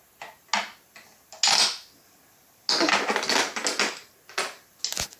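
Light clicks and clatter of small wooden toy fish pieces and rods knocking against a wooden game board and table. There is a longer rattle about two and a half seconds in and a single sharp click near the end.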